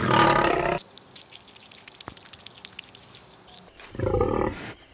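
A lion growling for about a second, cut off suddenly. Then faint scattered wet clicks of licking or chewing, and a short animal call about four seconds in.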